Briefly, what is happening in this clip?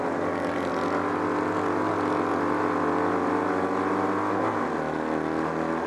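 Citroën 2CV 602 cc air-cooled flat-twin engine of a kart cross racing hard, heard from on board the kart.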